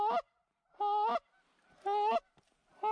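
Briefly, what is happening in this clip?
Hand-blown goose call.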